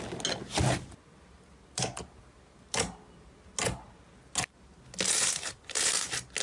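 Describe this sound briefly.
Hands squeezing and kneading large lumps of slime: squelching with frequent sharp pops and crackles as trapped air bursts out.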